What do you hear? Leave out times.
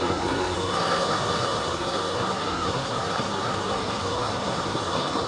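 Off-road vehicle's engine running at low trail speed over a steady wash of noise.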